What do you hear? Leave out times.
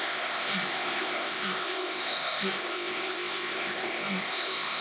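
Desktop CNC router's Kress spindle running at speed while its endmill cuts aluminium profile: a steady whine and cutting noise.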